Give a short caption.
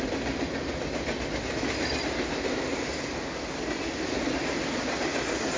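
Freight cars rolling past on steel rails, with steady wheel noise and clickety-clack over the rail joints.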